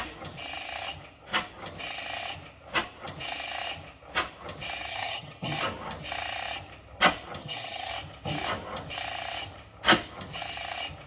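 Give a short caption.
A 15 hp Fairbanks-Morse Type N stationary engine running with a slow, even beat of clicks and thumps from its firing and valve gear.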